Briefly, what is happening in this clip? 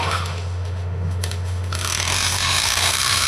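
Freshly serviced and greased Mitchell 302 spinning reel being cranked by hand, its gears turning with fine rapid clicking.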